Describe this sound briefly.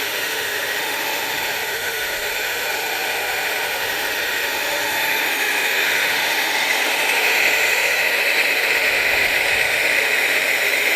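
Radio-controlled scale CAT wheel loader working: a steady high whine from its electric motors, with a lower hum that cuts in and out several times as it drives and works the bucket.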